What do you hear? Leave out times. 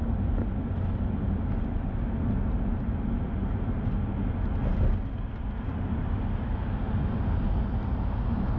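Steady road and engine noise heard from inside a moving vehicle at highway speed, mostly a low rumble.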